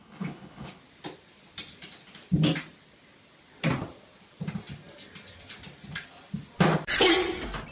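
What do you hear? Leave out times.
Scattered knocks and thumps of a kitten playing in an empty bathtub, its paws and body bumping against the tub.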